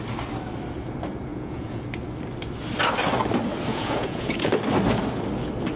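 A bag and gear being handled at an open car hatch: rustling and several sharp clicks from about two and a half seconds in, over a steady low hum.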